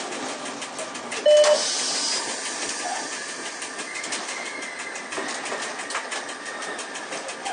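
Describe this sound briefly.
Running noise inside the cab of a Piano Ribassato double-deck driving trailer on the move, with faint regular ticking.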